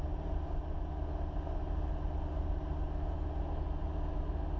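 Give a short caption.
Light aircraft's piston engine and propeller running steadily, heard from inside the cockpit.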